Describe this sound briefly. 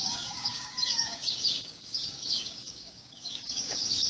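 Small birds chirping continuously, a dense high twittering.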